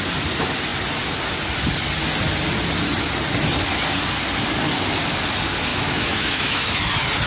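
High-pressure wash lance spraying water onto a car at a self-service car wash: a steady hiss of spray with a low hum underneath, a little louder in the last couple of seconds.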